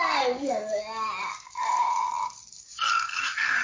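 Toddler's high-pitched wordless babbling vocalisations, gliding up and down, with one held high note in the middle.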